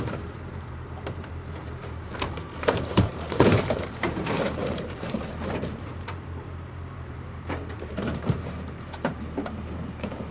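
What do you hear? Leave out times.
Fibreglass and wood of a Sea Ray cabin cruiser cracking, splintering and crunching as an excavator breaks it apart, over the excavator's steady engine hum.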